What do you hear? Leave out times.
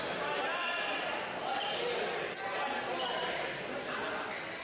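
Basketball being dribbled and bouncing on a hardwood gym floor, with players' voices calling out and echoing in the large hall.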